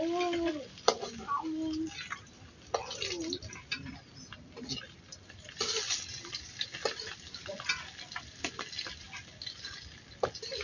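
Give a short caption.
A metal spatula stirring and scraping in a large iron wok while the food in it sizzles and fries.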